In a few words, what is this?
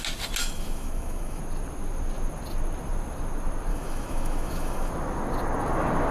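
ambient noise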